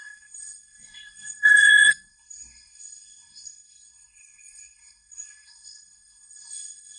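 Baby monkey giving one short, loud, high-pitched cry, a steady whistle-like note lasting about half a second, about two seconds in.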